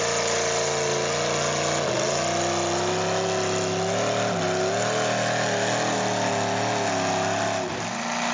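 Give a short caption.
Big mud truck engine revving hard as the truck churns through deep water and mud, its pitch climbing and falling with the throttle.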